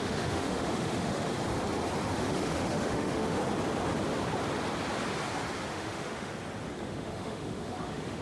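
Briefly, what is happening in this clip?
North Sea surf on a sandy beach.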